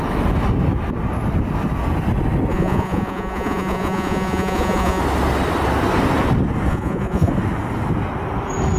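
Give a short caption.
Steady vehicle and road traffic noise, a continuous rumble of engines and tyres with no clear rise or fall.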